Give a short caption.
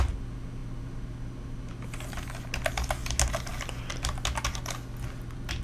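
Typing on a computer keyboard.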